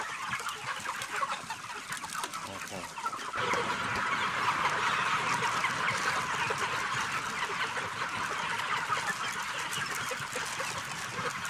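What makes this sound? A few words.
chicken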